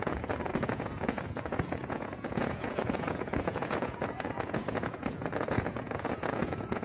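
Fireworks display: aerial shells bursting in a rapid, unbroken string of bangs and crackles, several a second.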